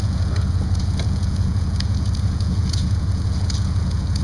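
A boat burning in an open fire, with a steady low rumble and scattered crackles and pops.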